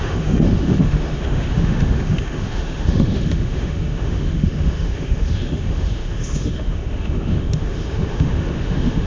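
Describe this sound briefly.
Wind rumbling on the microphone together with tyre noise from a bicycle rolling along a paved lane, a steady low rumble with small surges.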